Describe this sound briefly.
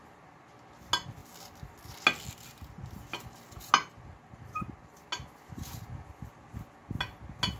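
A bristle brush works paint stripper onto a black lacquered metal lamp arm held over a glass baking dish, with about seven irregular sharp clinks of the metal and brush against the glass, one of them briefly ringing.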